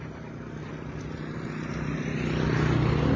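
A motor vehicle approaching and passing close by, its engine hum growing steadily louder, loudest near the end.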